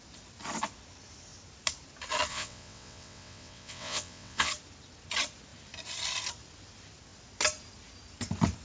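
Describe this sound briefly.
A steel pointing trowel scraping and scooping mortar in a wheelbarrow.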